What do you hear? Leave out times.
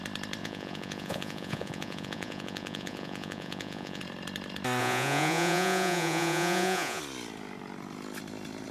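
Gas chainsaw cutting firewood logs.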